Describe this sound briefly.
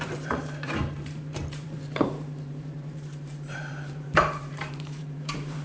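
Claw hammer striking a steel flat pry bar, with tile and thinset mortar cracking, scraping and clattering as a tiled shower curb is pried apart.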